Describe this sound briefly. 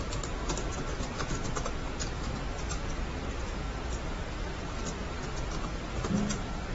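Typing on a computer keyboard: key clicks in quick, irregular runs with short pauses.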